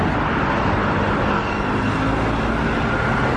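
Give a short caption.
Steady road traffic: cars driving along a busy city street, a continuous even rush of engine and tyre noise.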